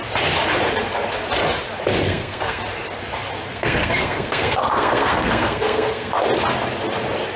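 Bowling-alley din: several sharp knocks and thuds of bowling balls and pins across the lanes, over a steady background rumble.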